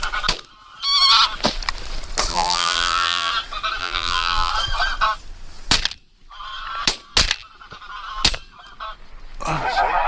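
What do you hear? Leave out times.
A flock of geese honking over and over.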